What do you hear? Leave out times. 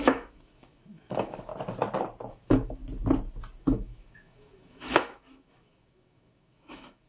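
Kitchen knife cutting through a peeled gourd, each cut ending in a sharp tap of the blade on the cutting board.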